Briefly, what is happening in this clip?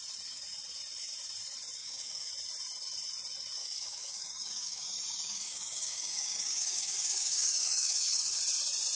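Steady hiss of steam from a model twin-cylinder oscillating steam engine running on live steam.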